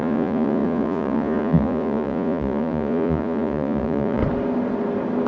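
Steady hum of running bench test equipment and its cooling fans, with two faint steady tones. A soft knock about one and a half seconds in.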